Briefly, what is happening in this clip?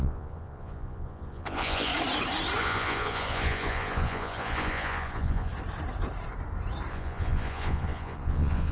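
Traxxas Slash 4x4 RC truck's electric motor whining in short bursts that rise and fall in pitch as it is throttled, with spells of hiss as it drives over grass.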